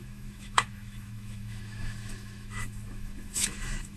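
Light metal clicks and a brief scrape as an M52B30 connecting rod's big end is handled against the crankshaft journal after the piston is pushed home, over a steady low hum. One sharp click comes about a second in, the scrape near the end.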